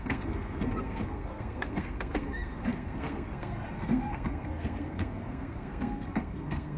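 Narrow-gauge railway passenger carriages rolling past and away: a steady low rumble of wheels on track with irregular clicks as the wheels cross rail joints, easing slightly near the end.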